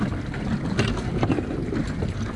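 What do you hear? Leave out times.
Wind buffeting the deck-mounted camera's microphone as a Snipe sailing dinghy moves under sail, with water rushing and splashing along the hull.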